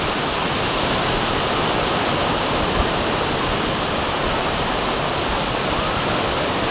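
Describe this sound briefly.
Steady rushing of surf breaking on a beach, mixed with wind, slowly swelling and easing, with a few brief knocks.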